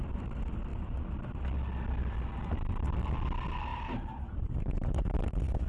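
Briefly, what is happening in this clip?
Car being driven hard: loud, rough road and engine noise heard from inside the car.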